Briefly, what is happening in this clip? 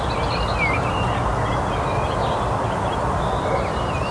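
Small birds chirping and twittering on and off over a steady low background hiss and hum, with a couple of faint knocks.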